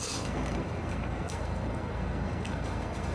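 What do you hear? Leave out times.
Close-miked eating: small clicks of chopsticks against a plastic takeout tray and faint chewing over a steady low hum.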